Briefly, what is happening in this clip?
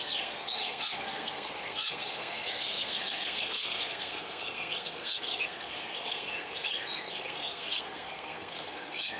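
Many wild birds singing together.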